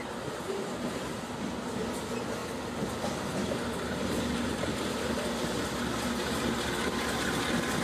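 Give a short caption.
Departing freight train.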